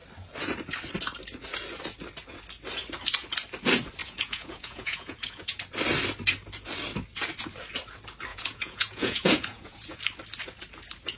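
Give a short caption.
Close-miked eating sounds: irregular chewing, biting and mouth smacking.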